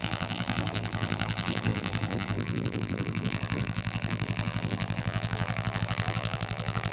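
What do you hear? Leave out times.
Two-wheel power tiller's single-cylinder diesel engine running steadily under load, with a rapid, even firing beat, as its rotary tines churn wet paddy mud.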